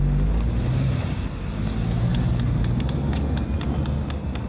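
Low, steady hum of a nearby vehicle engine, with a quick run of sharp clicks, about five a second, starting about one and a half seconds in.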